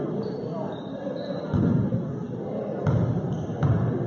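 A basketball bouncing on the gym floor three times, at uneven gaps: a little under two seconds in, at about three seconds, and near the end. The bounces sound over the murmur of spectators talking in the gym.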